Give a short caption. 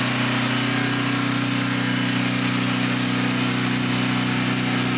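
Portable gasoline generator running with a steady hum, powering a refrigerator through an extension cord.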